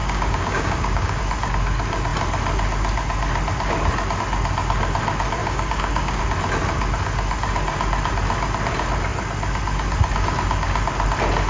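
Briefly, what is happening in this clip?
Home-made speaker-magnet generator rig running: the spinning magnet rotor, belt pulley and small brushed DC motor make a steady mechanical whir with a fast, even rattle.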